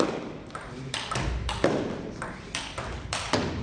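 Table tennis rally: the ball clicking sharply off the rackets and table in quick succession, about two hits a second, each with a short echo in the hall.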